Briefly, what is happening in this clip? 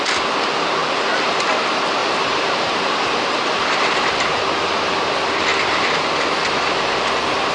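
Steady machinery noise with one constant hum running under it. A few light knocks come as wooden hive frames are set into a plastic nuc box.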